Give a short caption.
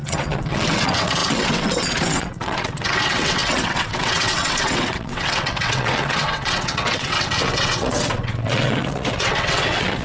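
Steel transport chain clanking and rattling as it is pulled loose and heaped onto the aluminum deck of a stepdeck trailer, together with a ratchet chain binder: a continuous jumble of metal-on-metal clinks and jingles.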